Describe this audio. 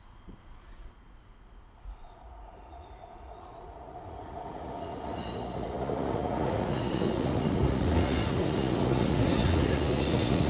Soundscapes > Urban
Subway Train Passing
Sound of the tunnelbana (local subway) passing twice up close, at about 10m away and then a tramway passing in between further away. Distant highway in the background. Recorded in 6 channels surround, L, R, Ls, Rs, Lt and Rt. The uploaded file has10 channels to easily fit into a Dolby Atmos bed track in the following channel layout: L, R, C, LFE, Ls, Rs, Lr, Rr, Lt, Rt. The C, LFE, Lr and Rr are left empty. Try panning the surrounds into the rear channels to get a more immersive sound.